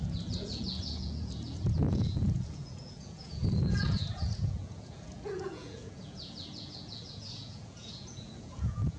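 A bird singing a fast trill of repeated high chirps, twice, with a few scattered chirps between. Low rumbling surges, the loudest sounds here, come in three times.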